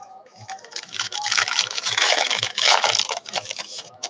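A trading-card pack's foil wrapper being torn open and crumpled in the hands: dense crinkling and crackling that builds about half a second in, is loudest in the middle, and thins to scattered crackles near the end.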